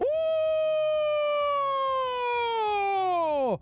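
A man's long, high-pitched held cry of "uuuh!" that slides slowly down in pitch for over three seconds, then drops away sharply. It is an excited reaction to pulling a Radiant Venusaur Pokémon card.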